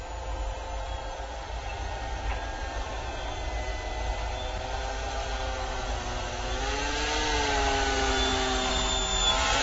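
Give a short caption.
Motor and propeller of an RC paramotor in flight, a hum whose pitch rises and falls with the throttle.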